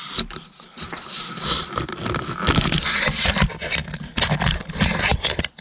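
Footsteps crunching and scraping on loose brick rubble, with irregular sharp knocks of brick and debris as someone climbs through a narrow opening into the base of a brick chimney. The knocks come thicker and louder in the second half.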